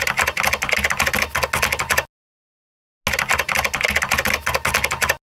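Typing on a computer keyboard: two runs of rapid key clicks, each about two seconds long, with a gap of about a second between them.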